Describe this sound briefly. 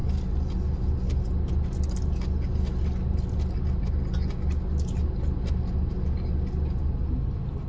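Steady low rumble of a car idling, heard from inside the cabin, with faint clicks and chewing from eating noodles with a plastic fork.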